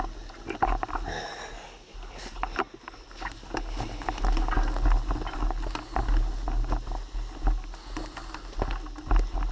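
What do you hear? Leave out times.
Mountain bike ridden along a wooded dirt trail: tyres crunching over dry leaves and sticks, with constant clicks and rattles from the bike and a low rumble on the microphone.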